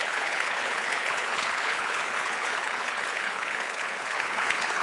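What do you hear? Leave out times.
Audience applauding.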